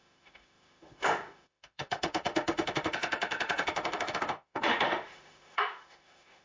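Wooden mallet knocking a pin into a plywood jig. One knock is followed by a very fast, even run of taps lasting about two and a half seconds, then two sharp knocks, the first of these the loudest.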